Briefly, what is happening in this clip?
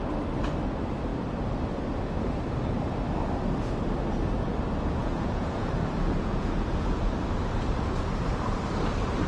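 Steady road traffic noise from cars passing on the station's access road, a continuous low rumble with no breaks.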